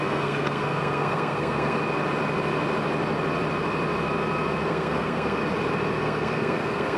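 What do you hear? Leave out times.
Inside a KiHa 200 series diesel railcar running at speed: a steady drone of the engine and running gear over the rails, with some steady whining tones.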